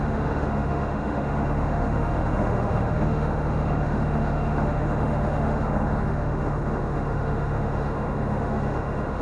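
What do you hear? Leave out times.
Diamond DA40 single-engine light aircraft's piston engine and propeller running steadily at low taxi power, heard from inside the cockpit.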